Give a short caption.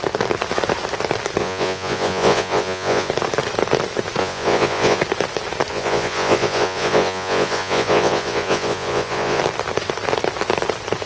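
Steady rain falling, with many sharp individual drop hits close by.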